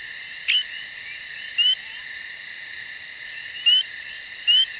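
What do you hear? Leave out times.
Steady chorus of insects, a finely pulsing high trill.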